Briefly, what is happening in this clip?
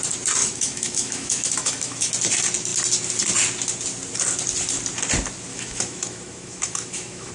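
Irregular light clicks and taps of a screwdriver knocking and scraping against a wooden screw board and its plastic screws.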